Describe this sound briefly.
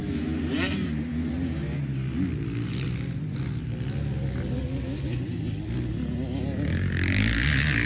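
Small motocross dirt bike engine revving up and down as it is ridden around the track, its pitch rising and falling with the throttle.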